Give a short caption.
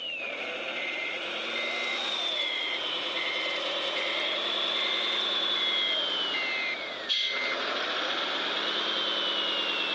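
Sound of a radio-controlled scale construction vehicle: a simulated diesel engine revving up and down with a high whine rising and falling alongside.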